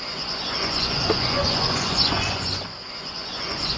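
Insects chirring in a steady, high, continuous drone, with a faint outdoor background hiss.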